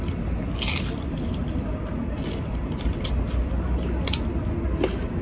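A crunchy bite into a crispy fried morsel about half a second in, followed by chewing with a few sharp crunches.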